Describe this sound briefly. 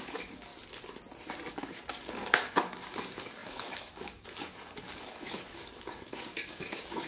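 A cardboard parcel being opened by hand: fingers picking and tearing at tough packing tape, with irregular scratching, rips and crinkling of cardboard and plastic wrap.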